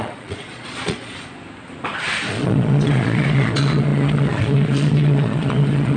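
Washing machine motor humming steadily, stopping and then starting up again about two and a half seconds in, as the wash agitator cycles. A few light clicks of dishes and cutlery come in the pause before it restarts.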